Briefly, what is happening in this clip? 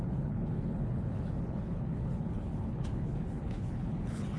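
Steady low rumble of an Airbus A380's cabin noise in cruise flight, the airflow and engines heard from inside the cabin, with a few light clicks scattered through it.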